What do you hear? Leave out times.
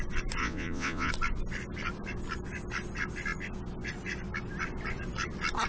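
Domestic ducks feeding, their bills making a quick run of clicks and snaps as they peck at food on the ground.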